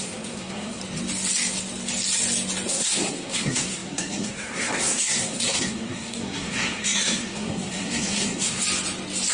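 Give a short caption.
Knife cutting an onion on a board.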